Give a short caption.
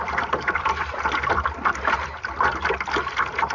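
Lake water rushing and splashing steadily against the hull of a small sailing dinghy under way, heard close up at the bow, with a low rumble underneath.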